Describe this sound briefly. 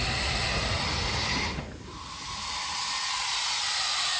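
Ocean surf breaking over a lava-rock shoreline.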